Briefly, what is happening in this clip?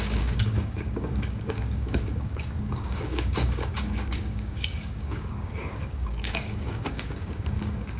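Close-up biting and chewing of whole shell-on raw prawns dressed in chili-garlic sauce: irregular wet crunches and smacks as the shells and flesh are bitten and sucked, over a steady low hum.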